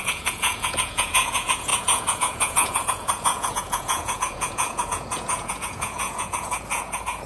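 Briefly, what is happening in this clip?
7/8th-scale live steam De Winton locomotive chuffing steadily under load, its exhaust beats sharpened by a Summerlands Chuffer in the resonator.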